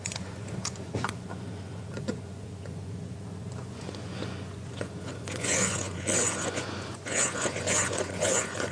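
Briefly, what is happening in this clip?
Screws being driven by hand through a copper scratchplate into a wooden guitar body: bursts of crunching and scraping with scattered clicks, over a low steady hum.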